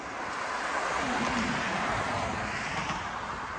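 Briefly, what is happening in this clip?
Motor traffic passing on a street.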